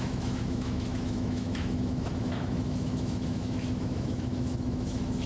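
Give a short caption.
Beam trawler's machinery running with a steady low hum, with scattered knocks and clanks and a few short hissing rushes of water or spray.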